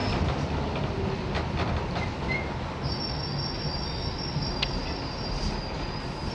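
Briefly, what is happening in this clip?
R62A subway car running through the tunnel: a steady rumble of wheels on rail with sharp clicks over rail joints.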